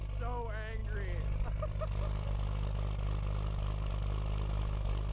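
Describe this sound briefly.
Cummins inline-six diesel in a Ram pickup cold-starting in freezing weather after preheat.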